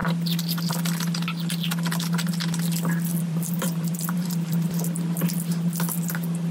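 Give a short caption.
Close-miked eating sounds: chewing.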